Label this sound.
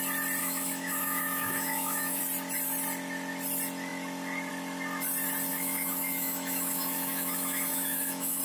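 spray gun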